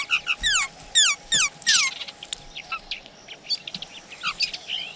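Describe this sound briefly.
Laughingthrush nestlings begging.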